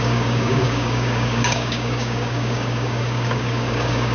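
A wooden spatula stirring beef curry in a nonstick frying pan, with two sharp knocks against the pan about two seconds in. A steady low hum runs underneath.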